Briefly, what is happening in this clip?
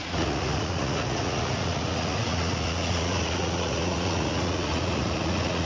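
Mahindra 265 DI tractor's three-cylinder diesel engine running steadily under load, driving a wheat thresher through its PTO shaft, with the thresher's dense threshing noise over the engine.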